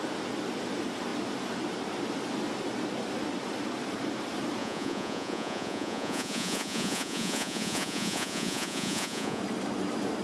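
Steady noise of banknote printing machinery running, with a run of sharp clacks, about three a second, from about six to nine seconds in.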